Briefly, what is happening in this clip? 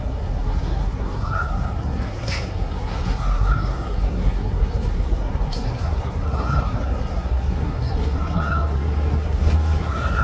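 A bird calling in the background.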